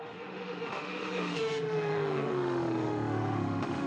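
Chevrolet Camaro LS3 6.2-litre V8 running, growing louder over the first couple of seconds, then dropping steadily in pitch as the revs fall.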